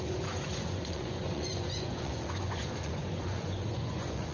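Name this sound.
ambient rumble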